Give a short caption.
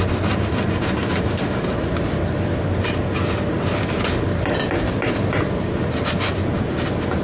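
Knife sawing back and forth through the hard crust of a rice-bran country loaf on a wooden board: a steady crunchy rasping, broken by sharp crackles as the crust cracks.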